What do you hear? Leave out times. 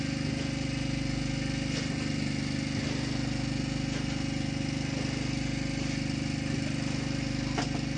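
An engine aboard a fishing boat running steadily, a constant low drone with no change in speed.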